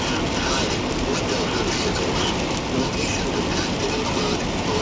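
Steady road and engine rumble heard inside a moving vehicle, a constant dense noise with a strong low end.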